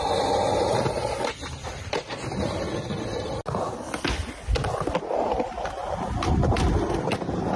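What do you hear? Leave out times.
Skateboard wheels rolling on concrete, with many sharp clacks as the board is popped and lands during tricks.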